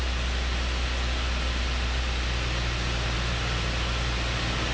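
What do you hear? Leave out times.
Light piston airplane's engine and propeller droning steadily in the cabin over a hiss of rushing air.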